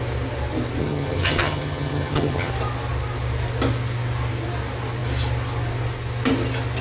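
Metal spatula scraping and knocking against a stainless-steel kadai as stir-fried noodles are tossed: about six separate strokes, the loudest just under one and a half seconds in and another near the end. A steady low hum runs underneath.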